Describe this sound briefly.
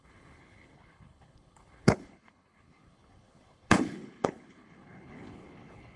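Alamo Fireworks 'Doom' 500-gram consumer cake firing.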